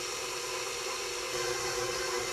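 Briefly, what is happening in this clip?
Electric stand mixer running steadily with its dough hook kneading flour and liquid into pizza dough, a steady motor whine with gear hum.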